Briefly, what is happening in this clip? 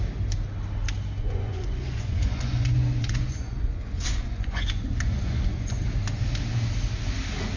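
Small parrots feeding at a seed dish: scattered crisp clicks and rattles of beaks cracking and picking through seed, over a low steady hum.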